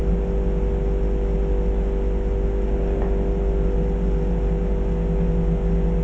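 A steady low hum with two steady tones held throughout, the drone of a running appliance or fan in the room, with a faint tick about two and a half seconds in.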